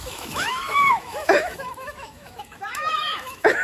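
Pool water splashing and sloshing as a baby in a swim float slaps at the surface. A high, rising-and-falling squeal comes about half a second in, and there are two sharp splashes, one midway and one near the end.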